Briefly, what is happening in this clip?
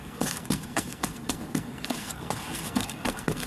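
Hands patting and pressing crumbly damp soil into a mould.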